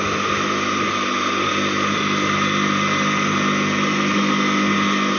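Electric motor of an AL-KO Easy Crush MH 2800 garden shredder running steadily with no load and its blade removed: an even hum with a steady high tone above it.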